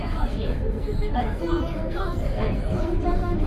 Huangpu District, Shanghai - Line 10 (Shanghai Metro)
from South Shaanxi Road Station to Laoximen Station, Binaural recording, Zoom H6+ Soundman OKM II